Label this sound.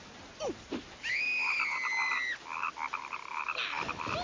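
frog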